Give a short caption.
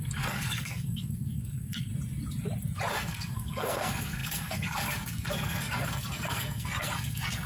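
Shallow water splashing and dripping in irregular bursts.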